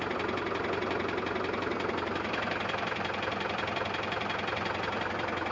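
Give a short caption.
1977 SAME Saturno 80 tractor's air-cooled diesel engine idling steadily.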